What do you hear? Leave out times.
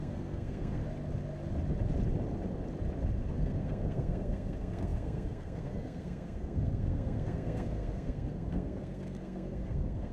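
Outboard motor of a small open fishing boat running under way, with wind buffeting the microphone and waves splashing against the hull.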